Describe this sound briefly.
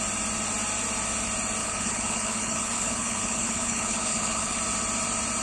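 A 15 W diode laser engraver on a CNC 3018 frame running steadily through a slow etching pass on steel: an even machine hum with a thin high whine.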